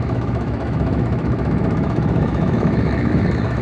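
Vintage farm tractor engine running steadily under load as it pulls a plough through the field, a continuous low hum.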